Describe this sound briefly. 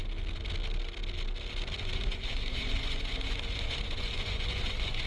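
Car driven hard on a race track: the engine climbs in pitch again and again as it pulls through the gears, under loud wind rush and road rumble on a camera mounted outside the car.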